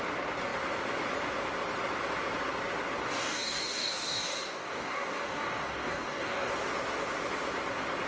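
Steady loud hiss and rumble of the C58 steam locomotive letting off steam beside the idling DD51 diesel locomotive. A brief high squeal lasting over a second comes in about three seconds in.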